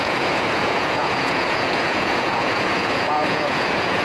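Steady outdoor rushing noise, with faint distant voices briefly about a second in and again near the end.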